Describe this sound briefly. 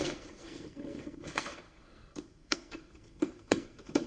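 Small screwdriver backing screws out of the plastic housing of an HP LaserJet MFP scanner unit: faint scattered clicks, with short squeaky scraping as the tip turns in the screw heads.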